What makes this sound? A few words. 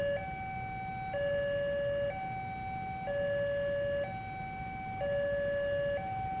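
level-crossing siren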